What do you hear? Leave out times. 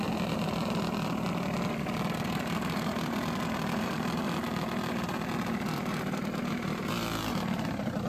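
Small minibike engines idling, with revs rising and falling.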